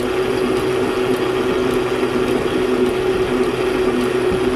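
Lewmar 700 Pro electric anchor windlass running steadily under load, its gypsy hauling the anchor rope aboard: a steady mechanical hum with faint, regular ticking.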